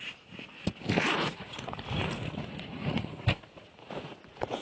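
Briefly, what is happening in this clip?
Zip on a black holdall being pulled open in several short rasps, with rustling and clicks of kit being handled.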